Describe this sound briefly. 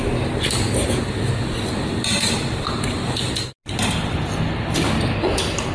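A metal ladle and chopsticks clinking against a steel soup pot and ceramic bowls as food is served, with a few sharp clinks over a faint low hum.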